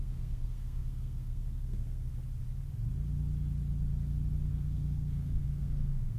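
Car engine and low rumble heard from inside the cabin while driving slowly; the engine note rises a little about two and a half seconds in and settles back near the end.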